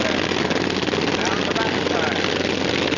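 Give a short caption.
Racing lawn mowers' governed single-cylinder engines running steadily as they lap the track, a dense, rapid rattle of firing pulses.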